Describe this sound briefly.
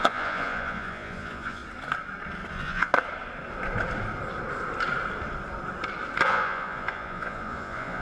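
Skateboard wheels rolling on a smooth hard floor with a steady rolling noise. It is broken by a series of sharp clacks as the board is popped and lands during flatground tricks.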